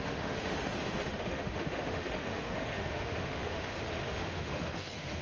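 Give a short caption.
Freight cars of a mixed freight train rolling past at close range: a steady rumble and clatter of steel wheels on rail joints.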